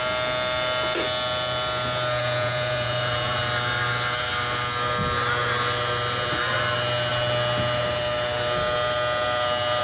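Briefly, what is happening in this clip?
The electric hydraulic pump of a scale RC Caterpillar M322D mobile excavator runs with a steady whine of many tones while the boom and arm are worked.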